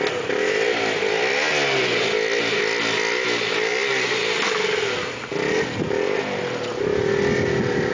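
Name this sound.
motorcycle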